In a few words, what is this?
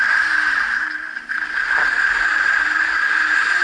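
skis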